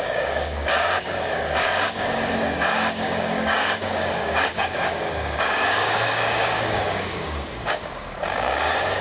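A medium bus's diesel engine running loud through a stainless-steel SUOS aftermarket exhaust, with a deep pulsing rumble and a harsh rushing hiss likened to a jet taking off. It is revved up several times in short blips.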